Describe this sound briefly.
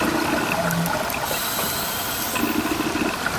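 Underwater sound of a scuba diver breathing through a regulator.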